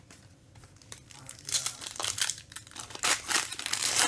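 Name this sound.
card pack wrapper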